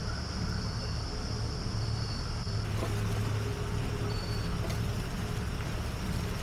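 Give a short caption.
Night ambience of a steady, high-pitched insect chorus over a low steady hum.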